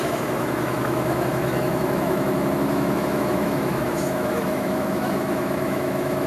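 Mercedes-Benz Citaro Facelift city bus engine idling steadily.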